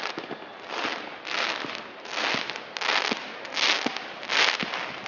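Fireworks display: rockets going up one after another, about eight in a row, each a swelling rush of hiss lasting about half a second, with short sharp pops from bursts between them.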